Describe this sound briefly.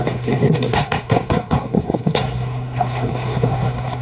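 Dry mix of wheat gluten flour and oat flakes being stirred in a stainless steel bowl.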